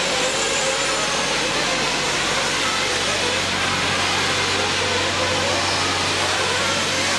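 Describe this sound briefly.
A pack of 1/8-scale nitro RC truggies racing together, their small engines whining and rising and falling in pitch as they throttle up and down, merging into one steady din.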